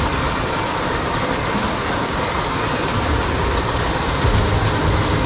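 Steady rush of a mountain stream's flowing water, with brief low rumbles a couple of times past the middle.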